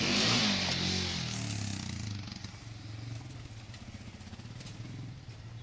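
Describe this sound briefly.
Sport quad (ATV) engine revved hard in surges as the rider pulls wheelies.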